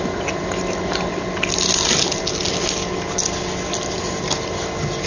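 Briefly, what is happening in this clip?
Close-up eating sounds: biting into and chewing crisp fried food.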